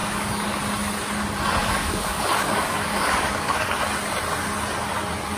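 Snowmaking guns running: a steady rushing hiss of air and water spray with a low steady hum underneath, swelling a little louder a few times between about one and three seconds in.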